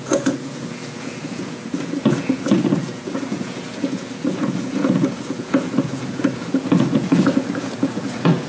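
Screwdriver driving the handle screw into a shampoo bowl faucet's clear handle: irregular small clicks and scraping of the screwdriver tip and screw, sparse at first and busier from about two seconds in.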